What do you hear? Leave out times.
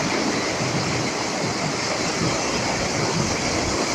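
Steady rush of flowing creek water, even and unbroken.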